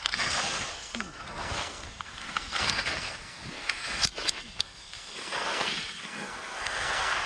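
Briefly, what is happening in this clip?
Skis scraping and carving over chopped-up, lumpy snow: a hiss that swells and fades with each turn, with scattered clicks and knocks. Wind rumbles on the microphone underneath.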